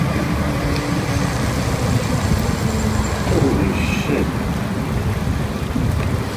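Steady rumble of a bicycle ride: wind buffeting a handlebar-mounted microphone and tyres rolling over brick pavers.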